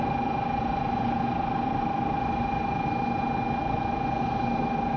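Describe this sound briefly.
An N700 series Shinkansen pulling slowly into the platform.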